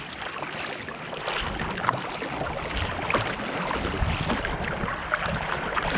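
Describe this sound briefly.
Sea kayak paddling through a light chop: water splashing off double-bladed paddle strokes and washing along the hull, with wind on the microphone.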